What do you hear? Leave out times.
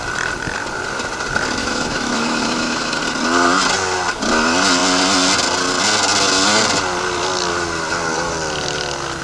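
Enduro motorcycle engine heard from on board, revving up and down as it is ridden cross-country, its pitch climbing in repeated sweeps as the rider opens the throttle and changes gear.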